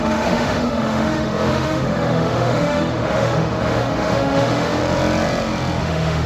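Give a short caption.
V8-engined Ford Granada doing a burnout: the engine is held at high revs while the spinning rear tyres squeal and smoke. The wavering pitch holds steady, loud.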